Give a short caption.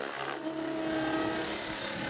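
Radio-controlled aerobatic helicopter flying low passes, its rotor and motor whine shifting up and down in pitch as it manoeuvres.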